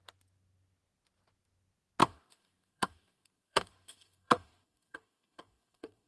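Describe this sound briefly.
A large blade chopping into a green sapling: a series of sharp, loud wood strikes, irregularly spaced.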